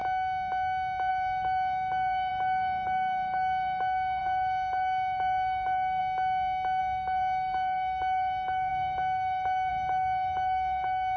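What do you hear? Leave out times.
Railway level-crossing warning alarm sounding while the crossing is active.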